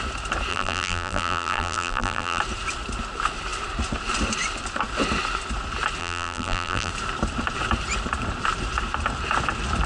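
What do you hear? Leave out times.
Wheelchair rolling along a gravel path.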